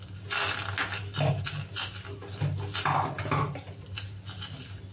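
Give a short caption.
A metal spoon clinking and scraping against a small steel pot in irregular clusters while a thick flour paste is stirred as it heats on a gas burner, over a steady low hum.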